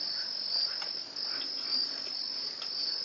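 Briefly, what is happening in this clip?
Night insect chorus, crickets trilling in a continuous, steady, high-pitched drone, with only faint scattered sounds beneath it.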